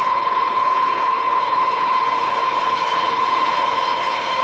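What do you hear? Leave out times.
Summit 28" x 120" engine lathe's geared headstock running at a steady speed.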